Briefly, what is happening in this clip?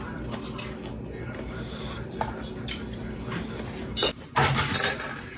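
Tableware clinking and clattering at a dinner table.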